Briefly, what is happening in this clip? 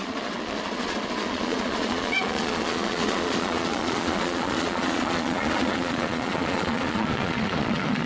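A train running on rails, wheels clicking over the rail joints in a dense, steady rattle.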